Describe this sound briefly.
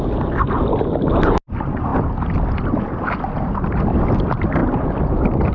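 Sea water sloshing and splashing around a surfer paddling on a surfboard, close to the microphone of a water-level camera, with some wind buffeting.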